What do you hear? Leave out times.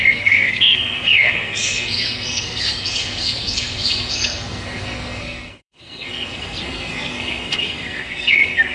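Small birds chirping in quick bursts of short, high notes, over a faint steady outdoor background.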